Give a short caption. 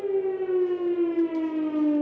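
Federal Signal Thunderbolt 1000 outdoor warning siren sounding a wail during a test.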